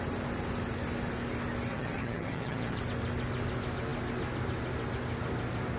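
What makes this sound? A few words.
insects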